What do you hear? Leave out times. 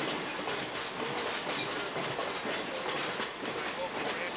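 Passenger train running along the track, heard from on board: a steady rolling rumble of wheels on rails with irregular clicks and clacks, and brief high wheel squeals now and then.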